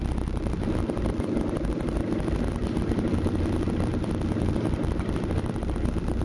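Off-road 4x4 engine running steadily, with a low rumble of wind on the microphone.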